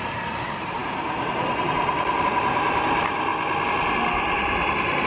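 Radio-controlled scale model trucks driving, a steady mechanical whir with held whining tones that grows louder about two seconds in.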